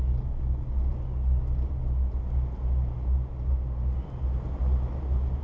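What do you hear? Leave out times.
Steady low rumble of wind and the moving chair heard from inside the closed bubble of a Doppelmayr detachable chairlift.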